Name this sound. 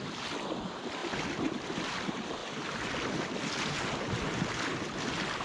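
footsteps in water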